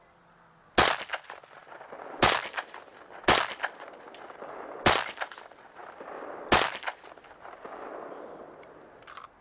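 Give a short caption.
Ruger Mini-14 semi-automatic rifle in 5.56/.223 firing ten shots.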